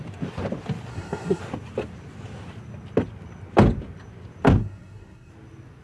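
A car door slammed shut three times in quick succession, the second and third slams the loudest, after some light handling clicks.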